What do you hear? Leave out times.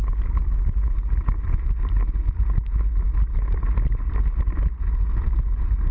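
Wind rumbling on a handlebar-mounted GoPro HD Hero 960 as a mountain bike rides along a rough dirt and gravel track.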